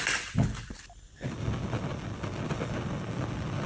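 A few handling clicks, then about a second and a half in a Bunsen-type gas burner catches and its flame runs with a steady hiss.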